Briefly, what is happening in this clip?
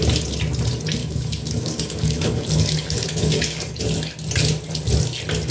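Tap water running and splashing steadily into a stainless steel kitchen sink as it is rinsed clean of scrubbing cleanser.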